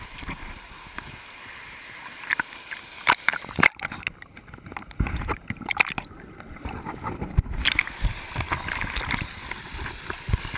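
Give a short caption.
Water splashing and sloshing at the foot of a small waterfall, close against a camera floating at the surface, with many sharp splashes.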